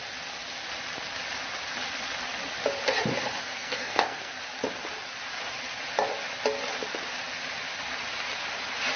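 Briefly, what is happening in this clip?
Chicken livers and water spinach sizzling in a metal wok while a metal spatula stirs and scrapes them.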